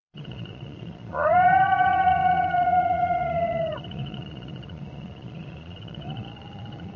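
Wolf howling: one long, loud call that swoops up to a steady pitch, holds for about two and a half seconds and cuts off sharply. A second, fainter and shorter howl follows near the end.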